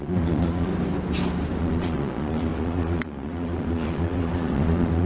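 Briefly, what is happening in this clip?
Interior sound of a Neoplan AN460LF dual-mode articulated bus under way on its Detroit Diesel Series 60 engine.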